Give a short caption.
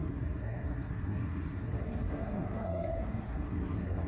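Nankai Koya Line electric train running on the rails, heard from just behind the driver's cab.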